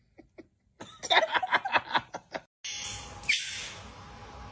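A person laughing in quick bursts for about a second and a half, then a steady hiss that starts abruptly about two and a half seconds in.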